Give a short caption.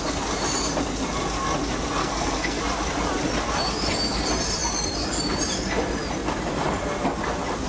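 Vintage steam road rollers driving past one after another, their steam engines and heavy iron rolls making a steady, loud mechanical running and rumbling.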